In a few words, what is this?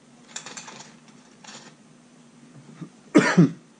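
cough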